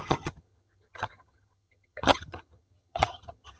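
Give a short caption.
Small hard-plastic toy kitchen pieces being handled: cups, plates and pots clicking, clacking and scraping against each other in several short bursts.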